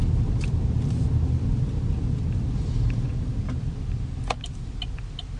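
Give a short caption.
Cabin sound of a 2014 GMC Terrain with its 2.4-litre four-cylinder, rolling slowly along a dirt lane: a steady low rumble of tyres and engine with scattered light clicks.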